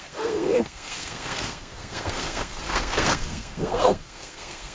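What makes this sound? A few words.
bivy bag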